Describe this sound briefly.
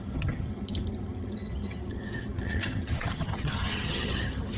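A magazine page being shifted and laid flat on a photocopier: quiet paper rustles and a few light taps and clicks, over a faint steady hum.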